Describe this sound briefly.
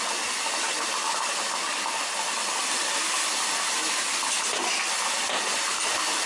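Battered cookies deep-frying in hot oil in a small saucepan, a steady sizzle.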